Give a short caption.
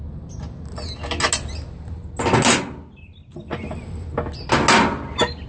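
Steel pedal tractor frame and its drive chain being handled during reassembly: light clicks and rattles.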